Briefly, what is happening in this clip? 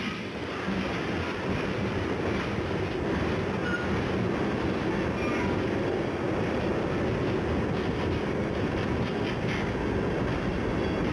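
Freight cars (tank cars, boxcars and covered hoppers) rolling past close by: a steady rumble and clatter of steel wheels on rail.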